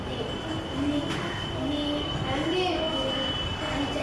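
Children's voices talking in a classroom, with a thin steady high whine behind them.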